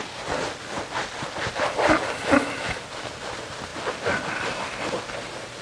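Felt eraser wiping a whiteboard clean in quick, uneven back-and-forth strokes, with a brief squeak or two.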